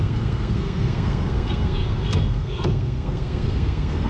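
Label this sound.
cleaver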